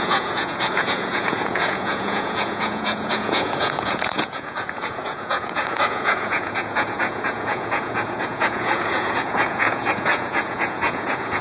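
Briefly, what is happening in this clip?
Young pit bull panting hard in quick, even breaths while gripping a springpole rope toy in its jaws. A few sharp clicks break in.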